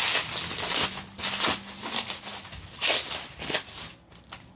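Bubble wrap and plastic packaging crinkling and rustling in irregular bursts as a slime container is unwrapped by hand, dying down near the end.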